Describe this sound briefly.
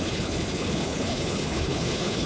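Sea waves breaking and washing up a sandy beach: a steady rushing noise of surf, heavy in low rumble.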